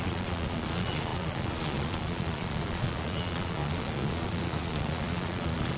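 Crickets singing at night, heard as one steady, unbroken high tone over a low background rumble.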